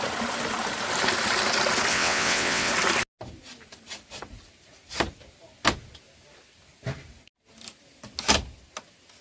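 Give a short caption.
Irregular knocks and clatters of things being handled.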